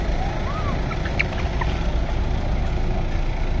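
Steady low outdoor rumble, with a faint short rising-and-falling call about a second in and a small sharp click shortly after.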